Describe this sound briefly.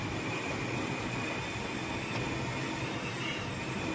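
Steady sizzling of sabudana vadas deep-frying in hot oil in an iron kadhai, with a low, even rumble beneath it.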